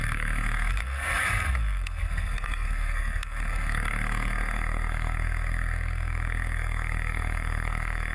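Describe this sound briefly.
Snowmobile engine running under way as the sled travels over snow, its pitch rising and falling a few times with the throttle, over a steady low rush of wind on the camera microphone.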